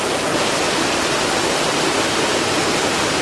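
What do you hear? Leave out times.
Steady rushing, hissing noise of aquarium aeration: air bubbling up through box filters in the fish tank.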